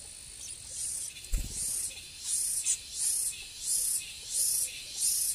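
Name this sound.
bird chicks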